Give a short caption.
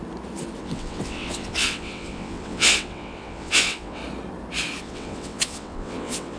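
Film fight scene sound: scattered sharp knocks and thuds.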